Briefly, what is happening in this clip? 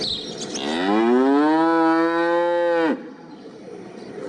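Domestic cow mooing.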